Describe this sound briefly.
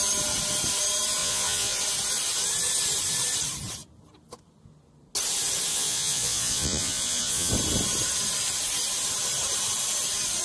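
Handheld power saw running as it cuts a board.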